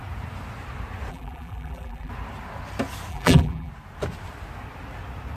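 A single sharp knock about three and a half seconds in, with a light click just before it and a softer knock after, over a steady low rumble.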